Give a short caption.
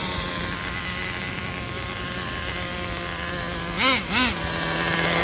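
Traxxas Jato's nitro glow-plug engine idling with a steady high-pitched buzz.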